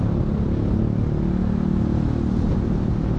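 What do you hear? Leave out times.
Racing kart engine running hard, its revs falling into the corners and picking up again on the exits, heard from the driver's seat with wind rush over a helmet-mounted camera.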